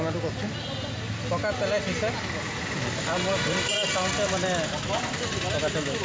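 A man talking in a local language, over the steady low hum of a vehicle engine running.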